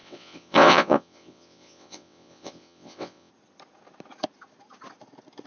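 A bench chisel paring the bottom of a mortise in jarrah hardwood by hand. About half a second in there is a short, loud, crackling run of cuts. After that come scattered faint ticks of the blade scraping and lifting shavings.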